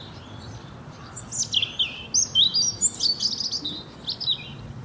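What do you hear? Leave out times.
European robin singing.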